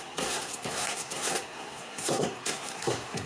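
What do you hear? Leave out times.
Sanding the plastic coating off a copper trace on an instrument cluster's printed circuit to bare it for soldering.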